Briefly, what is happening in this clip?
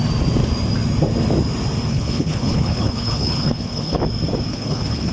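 Fishing boat's engine running steadily on a low drone.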